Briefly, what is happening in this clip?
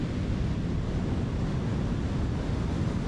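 Rough surf washing on a beach, with wind buffeting the microphone: a loud, steady noise with no distinct events.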